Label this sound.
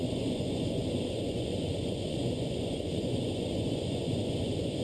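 jet engine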